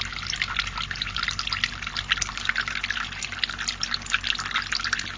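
Water trickling and dripping steadily out of a homemade plastic-bottle fountain into a plastic basin, kept flowing by a small motor pump. It makes a continuous fine patter, with a faint steady low hum underneath.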